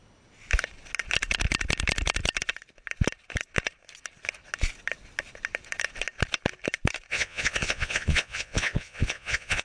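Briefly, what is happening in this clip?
Handling noise from a GoPro Hero 3+ Black in its housing, strapped to a miniature schnauzer's collar.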